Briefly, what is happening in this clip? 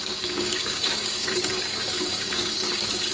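Kitchen tap running a thin, steady stream of hot water into a small bowl in a stainless-steel sink, the water splashing in the bowl and spilling over into the sink.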